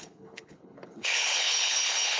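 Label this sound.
gas torch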